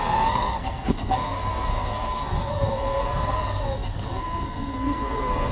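A small RC car's drive motor whines as it drives over concrete. The pitch rises and falls as it speeds up and slows, over a steady high tone and a rough low rumble from the tyres.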